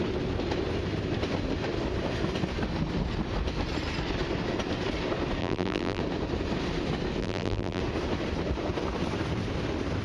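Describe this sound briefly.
Freight cars of a long mixed freight train (tank cars, flatcars and autoracks) rolling past close by: a steady rumble with the clickety-clack of steel wheels on the rails.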